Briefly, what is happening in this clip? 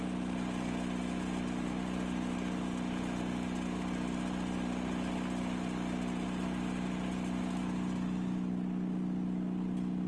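Super-silenced engine-driven pump set running steadily, a constant low engine hum. With the soundproof canopy open the engine noise carries a bright hiss and clatter.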